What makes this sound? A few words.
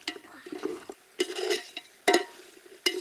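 ladle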